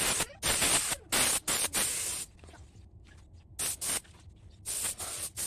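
Compressed-air gravity-feed spray gun hissing in repeated bursts as its trigger is pulled and released, spraying a coating onto driftwood. There is a quick run of bursts, a pause of over a second, then more short bursts.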